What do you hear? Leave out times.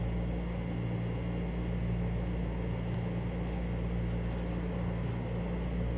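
Steady low machine hum, with a few faint clicks from small metal reel parts being handled.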